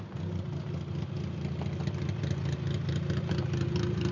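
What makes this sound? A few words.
car engine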